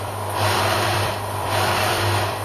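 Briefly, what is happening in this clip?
LG front-loading washing machine washing.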